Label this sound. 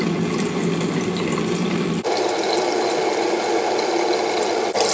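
water tap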